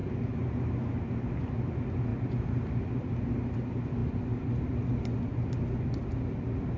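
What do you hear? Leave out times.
A steady low mechanical hum, like a motor or engine running without a break.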